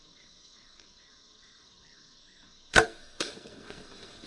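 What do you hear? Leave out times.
Bow shot at hogs.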